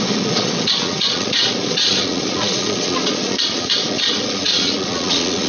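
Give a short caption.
Long-handled metal spatula scraping and clanking against a steel wok as rice is stir-fried, in irregular runs of sharp strokes. Under the strokes the rice sizzles steadily in the hot oil.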